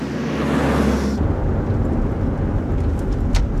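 An SUV driving on a road, with tyre and traffic noise. About one and a half seconds in, this cuts to a duller low rumble heard from inside the cabin, with a few faint ticks near the end.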